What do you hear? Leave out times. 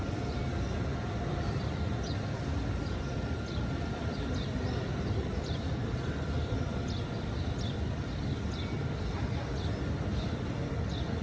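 Steady low rumble of open-air ambience.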